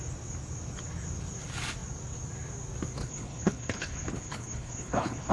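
Crickets trilling steadily on one high note. A few faint clicks from about two and a half seconds in, then near the end a quick run of short noisy sounds, about two or three a second, louder than the crickets.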